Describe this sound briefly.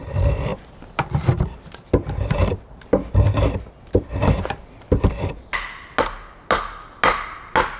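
Hand tools working wood: irregular rasping strokes on wood.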